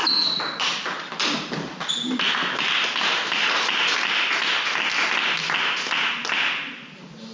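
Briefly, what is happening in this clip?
Table tennis ball clicking and pinging off bats and table in short exchanges.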